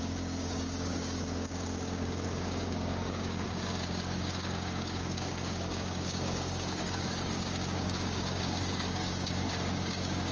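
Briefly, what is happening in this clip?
SARDAR multicrop thresher, driven by a tractor, running at steady speed: a constant low hum with a continuous rushing hiss as dry crop stalks are fed in and threshed.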